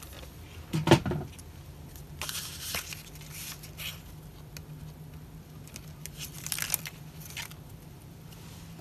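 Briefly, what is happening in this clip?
Paper scraps and double-sided tape being handled.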